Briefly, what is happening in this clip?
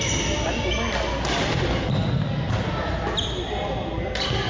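Badminton rallies in a large, echoing gym hall: repeated sharp pops of rackets hitting the shuttlecock, and short squeaks of sneakers on the hardwood floor, over a steady murmur of voices from the other courts.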